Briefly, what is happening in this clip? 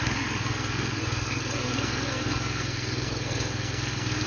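Small engine of a walk-behind mini tiller running steadily under load as it churns soil.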